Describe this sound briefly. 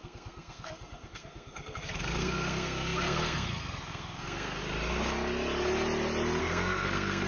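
Quad bike (ATV) engine idling with an even low pulse.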